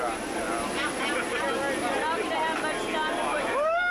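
Many skydivers shouting and whooping together over the steady noise of the Boeing 727's engines and slipstream through the open exit, with one loud yell rising and falling in pitch near the end.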